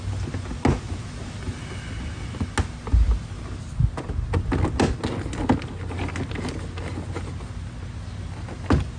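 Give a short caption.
Body panels of a Yamaha TMAX scooter being refitted by hand: irregular metallic clicks and small rattles from a hand socket driver and panel bolts, with plastic knocks and snaps as the fairing and floorboard panels are pressed into place.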